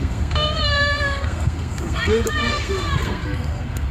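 Distant voices shouting across a soccer field: one long, held high call about half a second in, then a few shorter shouts about two seconds in.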